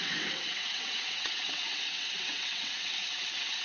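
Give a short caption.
Marinated chicken sizzling in hot oil in a steel kadai as the pieces are slid in from a bowl: a steady frying hiss.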